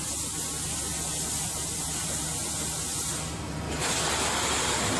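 Steady hissing from a plastic vacuum forming machine. It dips briefly about three and a half seconds in, then comes back louder and brighter.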